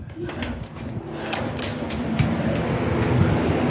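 Rustling and handling noise from a phone being moved about and held against clothing, with a few sharp clicks near the middle.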